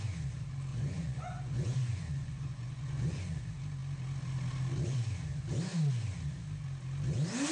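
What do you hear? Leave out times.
Kawasaki Z1000's inline-four engine through a carbon-fibre Yoshimura R77 slip-on exhaust, idling steadily while the stationary bike is free-revved. First come several short throttle blips.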